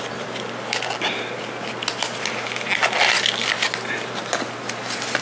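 Paper and plastic wrapping crinkling and rustling as the paper insert is pulled out of a new leather key case, with irregular small crackles that are thickest about three seconds in.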